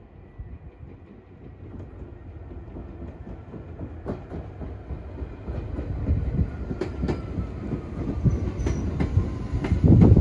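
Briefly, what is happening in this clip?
Chichibu Railway electric commuter train approaching and passing close by, growing steadily louder.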